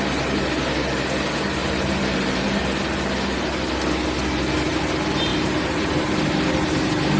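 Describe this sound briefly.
Steady low hum with faint background hiss: room tone with no distinct events.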